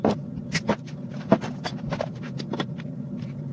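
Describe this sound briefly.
Scattered clicks and taps of small metal parts and wires being handled as a capillary thermostat and fan are fitted and wired, over a steady low hum.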